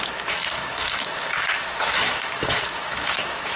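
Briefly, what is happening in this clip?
Silicone spatula stirring elbow macaroni dressed with mayonnaise and sour cream in a bowl.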